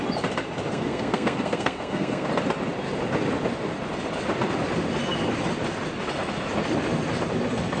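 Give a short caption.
Passing trains: a JR Freight EF66 electric locomotive hauling container wagons, and a 207-series commuter electric train passing close by. They give a steady rumble, with many wheel clicks over the rail joints.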